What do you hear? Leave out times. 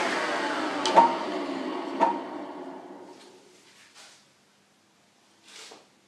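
Table saw starting up suddenly and running.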